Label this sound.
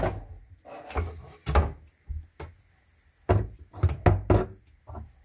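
drill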